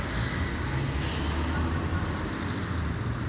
A côté de La Station, Nice, France - Next to La Station at rush hour
Cars, faint bird chirps
7 May